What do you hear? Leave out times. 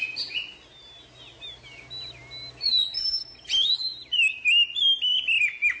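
Oriental magpie-robin (kacer) singing in about five loud bursts of rapid, varied whistled phrases and chatter, with softer twittering in the pauses between them.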